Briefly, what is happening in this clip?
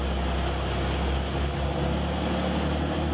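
Boat engine running steadily under way, with water noise along the hull.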